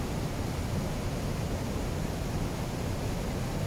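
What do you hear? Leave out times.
The Rhine Falls, a large river waterfall, heard at close range: a steady, loud rush of white water crashing over the rocks, with no change in level.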